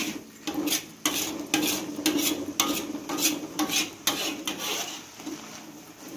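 A metal spatula scraping and knocking against a wok in repeated irregular strokes as it stirs thick spice paste, which is being cooked down until it dries a little.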